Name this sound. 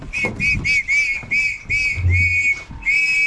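whistle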